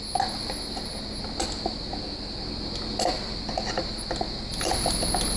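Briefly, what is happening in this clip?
Plastic parts of a Bostitch QuietSharp Glow electric pencil sharpener being handled as its round blade assembly is fitted into the housing.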